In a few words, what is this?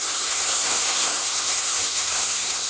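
pellets pouring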